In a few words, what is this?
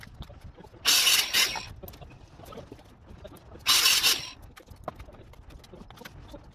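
scraping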